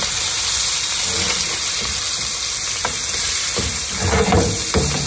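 Fish fillets sizzling as they fry in butter in a nonstick frying pan, a steady hiss, with a nylon spatula scraping and knocking against the pan a few times in the second half.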